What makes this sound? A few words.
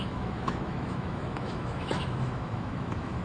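tennis ball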